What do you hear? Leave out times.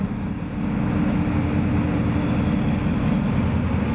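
Turbocharged 2006 Harley-Davidson VRSCSE2 Screamin' Eagle V-Rod's liquid-cooled V-twin idling steadily on a dyno at about 1,200 rpm.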